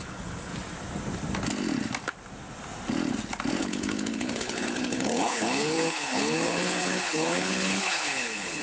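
Patriot 5220 two-stroke chainsaw being pull-started with its newly replaced starter cord. It catches about two and a half seconds in and runs, and is revved up and down a few times in quick succession near the middle before settling back.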